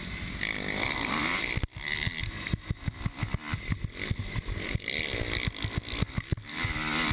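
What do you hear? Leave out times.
Motocross bike engine heard from on board, revving hard up and down as the rider works through the gears. The pitch rises and falls again and again, with short throttle cuts between.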